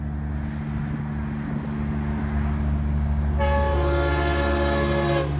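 A Kenworth semi truck's diesel engine drones, growing louder as it comes in. About two-thirds of the way in, its air horns blow a chord of several notes at once, like a train horn, held steady for nearly two seconds and then cut off.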